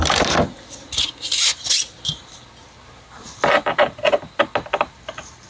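Handling noise as a steel ruler is picked up and stood on the tabletop beside a small plastic figure: two brief scrapes, then a quick run of light clicks and taps.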